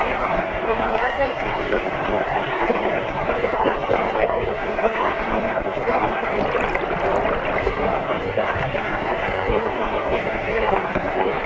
Torver Beck, Coniston, Cumbria - Torver Beck Footbridge
Sounds recorded as part of a sound walk using wireless headphones with Penny Bridge Academy.
Two Hydrophones in the beck under a wooden footbridge. It has been very dry so the beck is pretty low.
UK, 20 May 2019